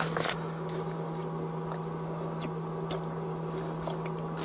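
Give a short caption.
Someone eating yoghurt with crunchy cereal from a plastic bowl with a plastic spoon.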